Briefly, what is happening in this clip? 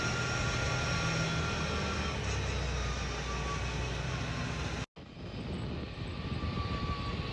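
Off-road buggy's engine running steadily at road speed, with wind rushing past.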